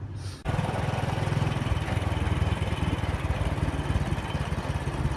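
Small motorcycle engine running steadily while riding along, with wind rushing on the microphone; it cuts in abruptly less than half a second in.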